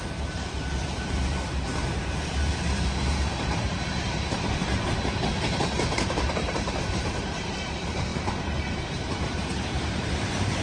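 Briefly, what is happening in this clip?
A Union Pacific freight train's cars rolling past in a steady stream of wheel-on-rail noise, heaviest in the low end.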